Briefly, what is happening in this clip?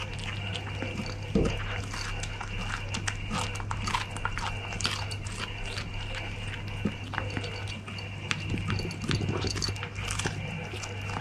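A kitten chewing and biting a piece of juicy melon: a steady run of small, wet chewing clicks and crunches.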